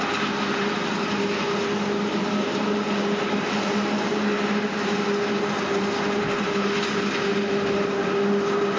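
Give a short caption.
Claas Jaguar forage harvester chopping maize, with a tractor and silage wagon running alongside: a steady, unbroken machine drone with a constant whine over it.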